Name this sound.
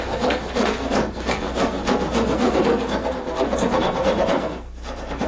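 file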